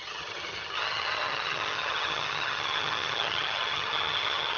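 Power drill spinning a wood spade bit as it cuts a countersink into a wooden board through painter's tape, the motor whine jumping higher and louder about a second in as the drill speeds up, with the rough chatter of the bit chewing wood.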